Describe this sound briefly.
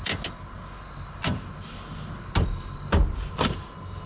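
About six short, sharp clicks at uneven intervals, over a faint low hum.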